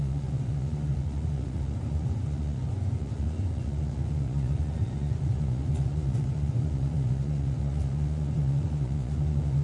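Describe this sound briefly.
Steady low hum and rumble of a train running on the line, heard inside the driver's cab.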